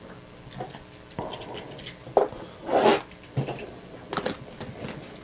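Handling noise from a box being moved about on a table: irregular rustles, scrapes and light taps, loudest about two and a half seconds in.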